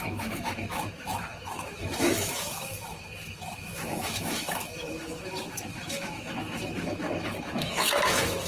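Porcupines feeding and shuffling about: a run of small clicks and rustles, with a louder rustling burst about eight seconds in.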